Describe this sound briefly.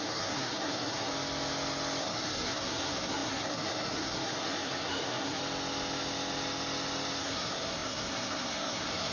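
Kärcher K5 Premium Home electric pressure washer running under load: a steady motor-and-pump hum under the hiss of the high-pressure water jet spraying the metal balustrade panels.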